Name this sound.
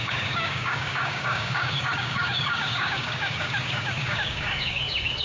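wild turkey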